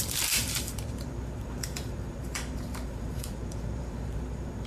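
Sticker sheets and planner paper being handled: a short papery rustle about half a second in, then a few light clicks and taps.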